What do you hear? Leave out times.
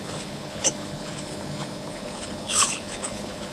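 Watermelon being eaten off forks: faint bites and chewing of the juicy flesh.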